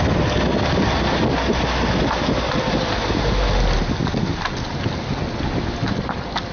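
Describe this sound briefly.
A car driving slowly up a narrow asphalt lane, with wind buffeting the microphone over a steady low engine and tyre rumble.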